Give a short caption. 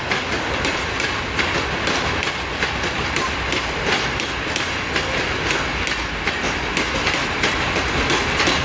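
Freight train hopper wagons rolling steadily past, their wheels clattering over the rail joints: a continuous rolling noise with frequent sharp clicks.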